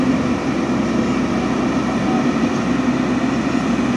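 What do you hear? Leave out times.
JCB 3DX backhoe loader's diesel engine running steadily under working load as its backhoe digs and loads soil, a constant low drone.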